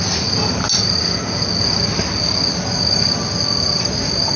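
Crickets chirping steadily in a high, even trill, with a single sharp tap about a second in.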